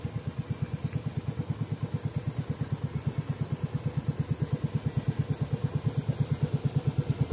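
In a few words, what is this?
boat engine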